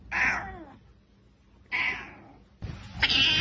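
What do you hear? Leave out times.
Grey tabby cat meowing angrily, about four separate drawn-out calls with short pauses between, the last one longer and harsher.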